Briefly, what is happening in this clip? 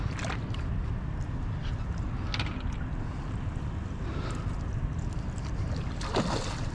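A big hooked mirror carp thrashing at the surface beside a landing net, giving several separate splashes.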